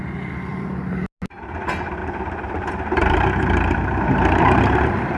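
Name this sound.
tractor engine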